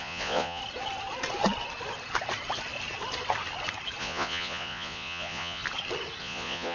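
Water trickling and splashing, with many small drip-like clicks and scattered short animal calls over a steady high-pitched drone, as of a flooded place at night.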